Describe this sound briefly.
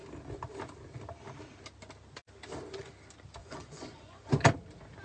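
A hand-cranked Big Shot die-cutting machine in use: a steady run of clicks, rattles and scraping as cutting plates and small metal dies are handled and wound through the rollers.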